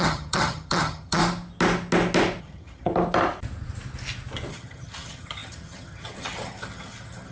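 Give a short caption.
Hammer driving small nails through a thin wooden slat into the curved wooden end pieces.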